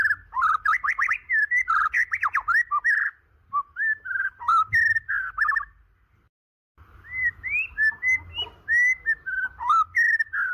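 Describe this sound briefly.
White-rumped shama (murai batu) singing loudly, in rapid phrases of whistled, sweeping and chattering notes broken by short pauses.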